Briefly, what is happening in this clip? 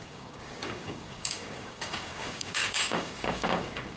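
Torque wrench clicking as the cam cover bolts are brought to their final 10 Nm.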